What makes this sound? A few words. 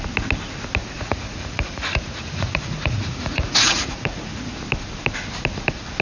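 stylus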